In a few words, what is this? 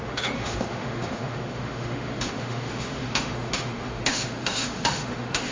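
cooking utensils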